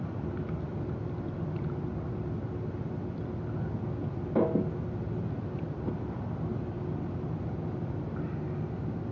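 Steady low background rumble with a faint hum, broken by one sharp knock about halfway through.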